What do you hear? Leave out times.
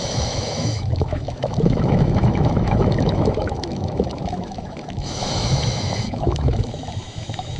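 Scuba diver breathing through a regulator underwater.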